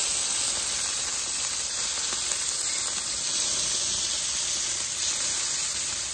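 Steak sizzling on a hot charcoal grill as its fat renders: a steady sizzling hiss.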